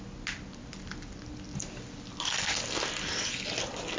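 Crisp fried chicken being bitten into with a crunch about two and a half seconds in, followed by softer chewing crunches.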